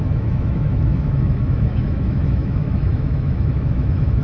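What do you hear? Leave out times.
Cabin noise inside a Boeing 787-9 airliner coming in to land: a steady low rumble of engines and airflow.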